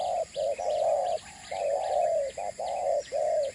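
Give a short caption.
Spotted dove cooing.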